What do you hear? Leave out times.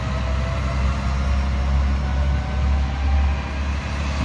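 Tarumi Railway Hi-mo diesel railcar pulling away from the station.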